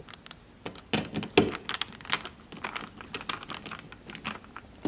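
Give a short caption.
Flathead screwdriver turning the screws of a wall outlet cover plate: a run of faint, irregular small clicks and scrapes of the blade in the screw slots and the plate against the wall.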